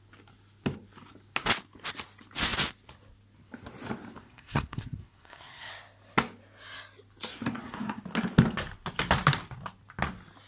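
Plastic clicks, knocks and rustling from a Numatic tub vacuum cleaner being handled while it is not running, its top taken off and its cloth filter touched.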